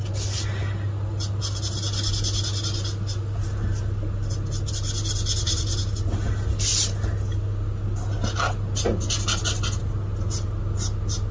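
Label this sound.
marker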